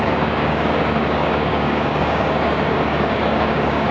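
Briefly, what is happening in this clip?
Cessna 172's piston engine and propeller running steadily in flight, heard inside the cabin as a constant drone mixed with airflow noise.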